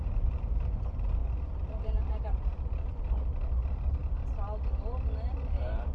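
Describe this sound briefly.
Car driving along a paved road, heard from inside the cabin: a steady low rumble of engine and tyres.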